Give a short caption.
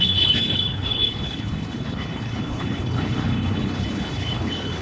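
Roadside traffic ambience: a steady low rumble of passing vehicles.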